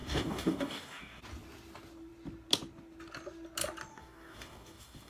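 Rustling as a person moves about close to the microphone, then two sharp clicks, about a second apart, over a faint steady hum.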